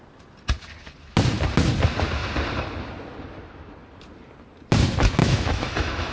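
Aerial firework shells bursting: a smaller bang about half a second in, then two loud bangs close together, each pair trailing off in a long fading noise, and a second pair of loud bangs about three and a half seconds later.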